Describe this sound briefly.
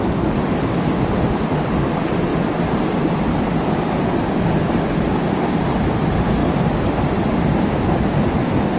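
Steady rush of fast water cascading over rocks in a mountain creek.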